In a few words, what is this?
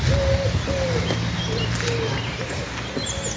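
pigeon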